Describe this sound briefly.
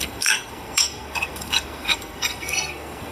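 Cut-glass tea glasses clinking against each other and against saucers as they are set out, with liquid running from a samovar's tap into a glass.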